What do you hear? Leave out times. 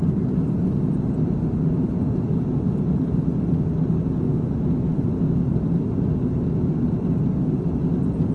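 Steady cabin drone inside an Airbus A330-300 airliner in flight, heard at a window seat by the wing: a constant low rumble of its Rolls-Royce Trent 700 engines and the airflow, unchanging throughout.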